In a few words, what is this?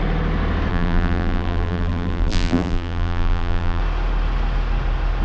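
dump truck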